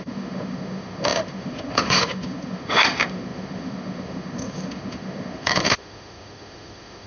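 Scissors snipping a ribbon: a few short, sharp cuts, the loudest two close together about five and a half seconds in, then only a faint hum.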